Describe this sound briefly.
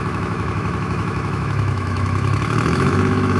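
Nodwell 240U tracked carrier's engine idling steadily.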